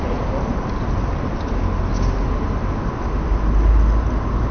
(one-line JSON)
{"title": "Vilnius, Lithuania, standing under Liubertas bridge", "date": "2021-03-03 14:15:00", "description": "Standing under bridge, listening to cityscape.", "latitude": "54.69", "longitude": "25.26", "altitude": "80", "timezone": "Europe/Vilnius"}